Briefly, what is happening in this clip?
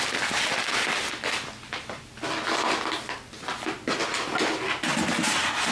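Rustling and crinkling of packaging being handled, with irregular small knocks and scrapes: bubble wrap, corrugated cardboard and soft bags are moved about in a packing box.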